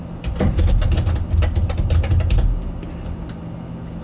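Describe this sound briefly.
Typing on a computer keyboard: quick runs of key clicks.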